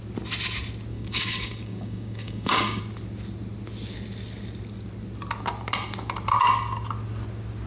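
Hard plastic toy container handled with short rustles and a sharp click, then glitter and sequins poured from it with a soft hiss. A few plastic clicks and a ringing clink against the glass bowl follow near the end.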